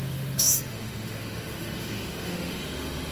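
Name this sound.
lovebird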